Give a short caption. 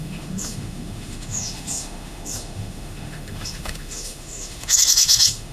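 Jenggot mini songbird giving harsh, rasping rattle calls, the 'besetan' kept as a master voice for training other songbirds.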